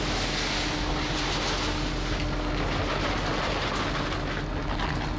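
Tractor engine running steadily, a loud even noise with a constant hum underneath.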